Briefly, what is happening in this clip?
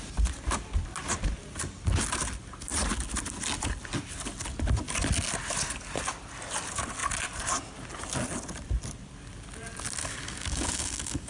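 Green glitter slime being squeezed and kneaded by hand in a plastic bowl: an irregular run of wet clicks, pops and crackles as air pockets in the slime burst, with a few brief pauses.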